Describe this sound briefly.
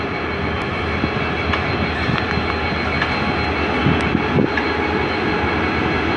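WAP-7 electric locomotive and its passenger coaches rolling past at low speed.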